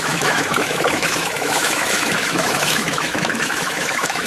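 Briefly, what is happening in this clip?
Water splashing and trickling in a large basin as several hands wash carrots, scooping and pouring water over them.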